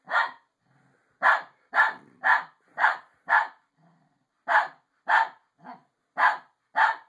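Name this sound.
dog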